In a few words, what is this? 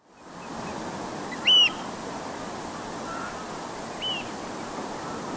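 oystercatcher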